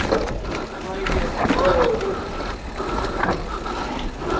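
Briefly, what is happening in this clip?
Intense Tazer MX electric mountain bike descending a rough forest trail: tyres rolling and crunching over dirt and rock, with the bike rattling and knocking over bumps throughout.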